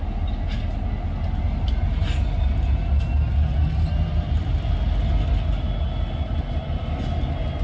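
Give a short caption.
Canadian Pacific diesel freight locomotives rolling slowly past close by.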